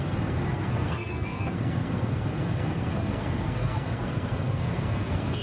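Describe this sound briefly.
Busy street traffic, mostly motorbikes, with indistinct voices of people around, a dense steady din.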